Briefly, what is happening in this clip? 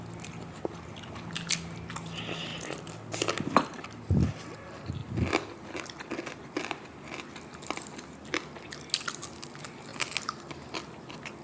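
Close-miked eating: chewing and irregular crunches of crispy fried pork knuckle skin eaten by hand, with wet mouth clicks.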